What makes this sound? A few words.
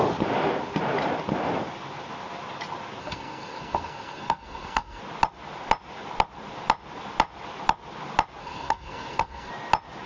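hammer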